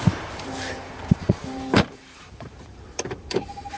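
A few soft clicks and knocks as the driver climbs into a Land Rover Defender 130, the strongest about two seconds in, with a short low tone from the car sounding twice.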